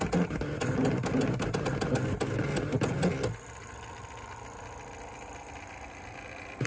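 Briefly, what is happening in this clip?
Fortec four-colour plotting typewriter drawing Chinese characters with a pen: its motors buzz and tick rapidly as the pen head and paper roller jerk back and forth stroke by stroke.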